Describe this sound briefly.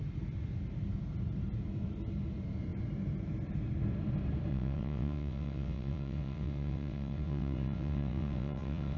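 Boeing 777-300ER cabin noise on final approach: a steady deep rumble of airflow and its GE90 engines.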